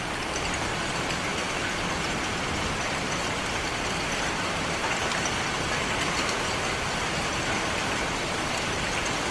Dekerta, Kraków, Poland - (812 XY) Heavy rain with hailstone
Recording of heavy rain with hailstone.
Recorded with Rode NT4 on Sound Devices MixPre3-II.